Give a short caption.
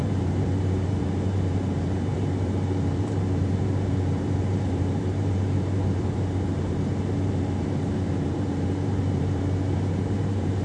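Steady cabin drone inside an Embraer E190 in flight: the GE CF34-10E turbofan engines and rushing air, a strong low hum with a few faint steady tones above it and an even hiss.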